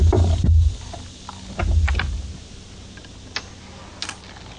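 Irregular small clicks and knocks of a fishing rod and reel being handled and cranked, with a couple of short spells of dull low thumps in the first half.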